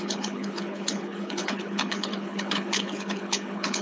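Computer keyboard keystrokes, faint, irregular single clicks as a line of code is typed, over a steady low hum.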